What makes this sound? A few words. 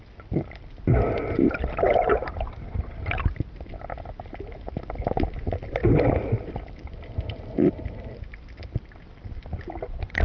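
water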